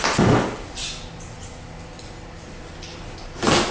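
A sharp knock about half a second in, then a few light taps and a scraping rustle near the end: a heavy cardboard box of metal parts being set down and opened.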